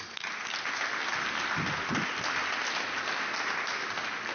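Audience applauding in a large lecture hall, rising just after the start and fading near the end.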